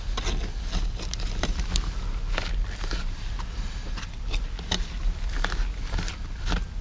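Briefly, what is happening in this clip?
Hand digging tool scraping and picking at packed soil, making irregular scrapes and small clicks.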